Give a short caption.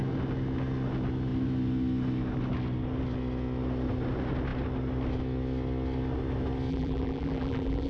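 Lexmoto Viper 125 motorcycle engine under way on the road.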